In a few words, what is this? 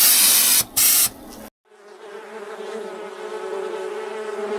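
wasps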